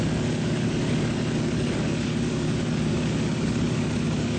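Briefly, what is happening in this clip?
Propeller seaplane's engine running steadily, heard inside the cabin: an even low drone with constant rushing air noise, unchanging throughout.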